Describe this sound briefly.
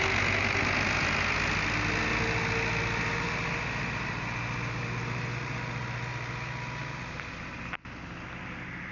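A 640 tractor's diesel engine running under load as its blade pushes and levels sandy soil, with a wavering whine over the steady engine note.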